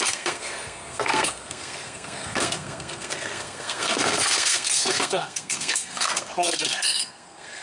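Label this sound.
metal tools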